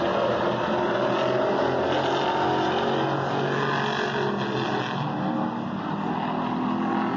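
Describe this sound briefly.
Engines of a field of super stock race cars running together during a race restart, several engine notes overlapping and rising and falling in pitch.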